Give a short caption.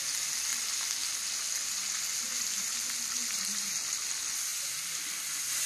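Onion, garlic, green chilli and ginger with turmeric and coriander powder sizzling in hot oil in a kadai, stirred with a spatula.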